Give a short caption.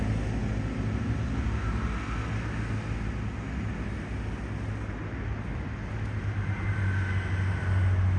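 Steady motor-vehicle noise.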